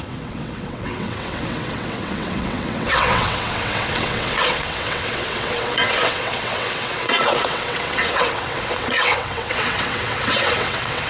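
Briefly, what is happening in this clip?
Stir-frying in a wok.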